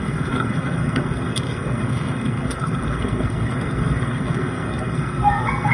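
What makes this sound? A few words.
rooster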